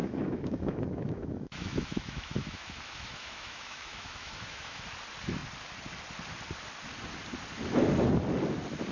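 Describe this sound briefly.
Wind buffeting a camcorder's built-in microphone in four strong gusts, a low rumbling roar over a steady hiss.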